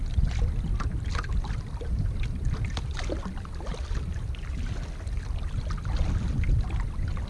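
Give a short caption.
Canoe moving down a river.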